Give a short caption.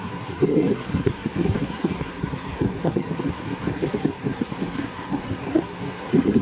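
Wind buffeting the microphone over the wash of surf.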